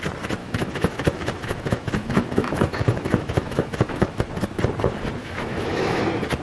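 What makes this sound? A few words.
paintbrush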